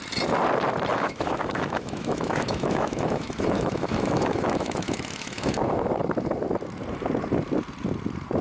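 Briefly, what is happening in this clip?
The small Tecumseh 4 hp snowblower engine of a homemade minibike running under throttle as the bike climbs a gravel driveway and passes close by.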